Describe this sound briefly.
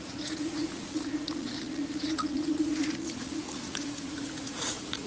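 A small dog chewing and biting watermelon rind, with irregular wet, crunchy clicks of teeth and mouth. A steady low hum runs underneath.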